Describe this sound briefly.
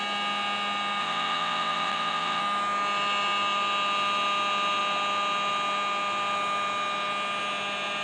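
A few light knocks of a spoon on the tawa.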